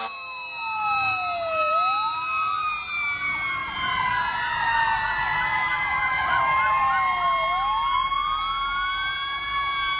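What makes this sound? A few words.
siren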